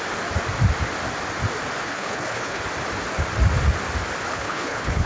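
Steady rushing of a waterfall, with wind buffeting the microphone in low, irregular thumps now and then.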